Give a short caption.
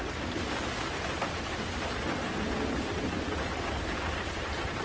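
Steady rain falling on grass and trees: an even hiss with a few faint drop ticks.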